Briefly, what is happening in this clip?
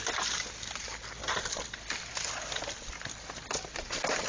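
Grapevine leaves rustling and stems snipping as grape bunches are cut from the vine by hand.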